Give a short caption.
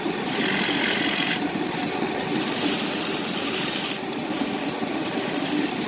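Wood lathe spinning a wooden workpiece while a tool is held against it: a steady rough rubbing noise with brief breaks.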